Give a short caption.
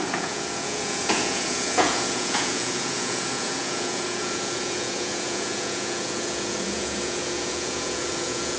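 Steady whirring hum of a powered-up Hurco VM II CNC vertical mill.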